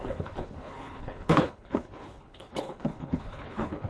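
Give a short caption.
Scissors cutting through packing tape and corrugated cardboard on a long box, with irregular snips, scraping and cardboard flaps being pulled and handled.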